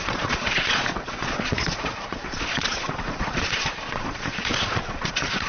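A backcountry skier's steps on crusty spring corn snow: a steady, even rhythm of crunches, about one a second, over a continuous rustle.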